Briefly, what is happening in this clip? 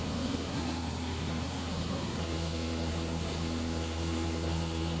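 Cessna light aircraft's piston engine and propeller running steadily in flight, a low, even drone heard from inside the cabin.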